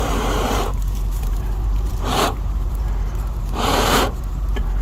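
A person blowing hard into smouldering char and feather-stick shavings to coax an ember into flame: a long breath out that ends about half a second in, then three shorter puffs about a second and a half apart.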